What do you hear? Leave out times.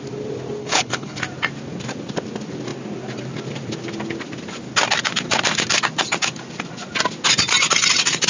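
Broken brick fragments clinking and scraping as they are picked up by hand and stacked on dry dirt, in irregular clusters of sharp clicks.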